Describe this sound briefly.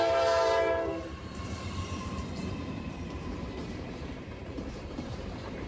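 A Norfolk Southern freight locomotive's horn sounds for the grade crossing.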